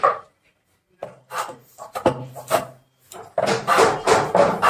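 Wooden teak harmonium reed-board frames knocking and rubbing against each other as they are handled. A few separate knocks and scrapes come in the first three seconds, then a denser run of wood-on-wood rubbing and clatter from about three and a half seconds in.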